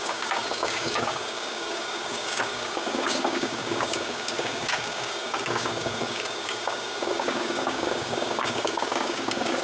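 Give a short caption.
Workshop handling sounds: scattered clicks, taps and knocks of wood and small hinge hardware as a pine cabinet door is fitted and its hinge screws are turned by hand.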